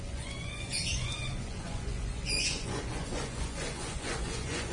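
Cat giving a few short, high, rising-and-falling meows about a second in, which the uploader takes for a cat in heat calling a male.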